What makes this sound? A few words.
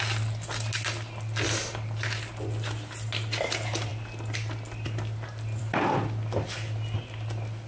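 pepper mill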